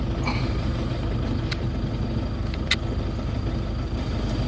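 An engine running steadily with a low, even hum, with a sharp click about three seconds in.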